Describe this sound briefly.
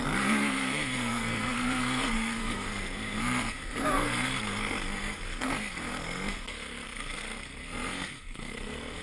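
Off-road motorcycle engine under load, its revs rising and falling as the throttle is worked, dropping off briefly several times.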